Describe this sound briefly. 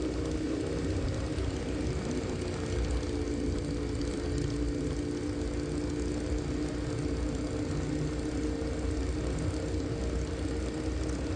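Motorcycle engine running at steady cruising speed, with wind rush, as heard from the rider's own bike behind its windshield.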